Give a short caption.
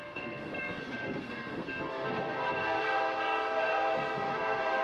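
Grade-crossing warning bell ringing rapidly, with gusts of wind on the microphone.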